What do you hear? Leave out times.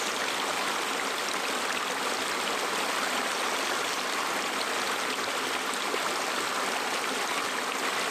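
Steady rush of a small waterfall pouring onto rock.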